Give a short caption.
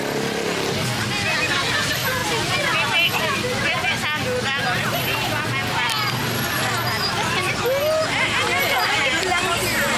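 Crowd of walkers chattering and calling out, many voices overlapping.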